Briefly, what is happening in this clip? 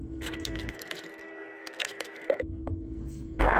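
Plastic supplement tub being handled and opened: scattered light clicks and taps.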